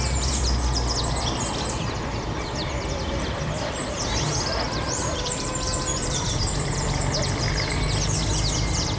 AVes y Gallos cerca del lugar de hospedaje.
Casanare, Colombia, June 2013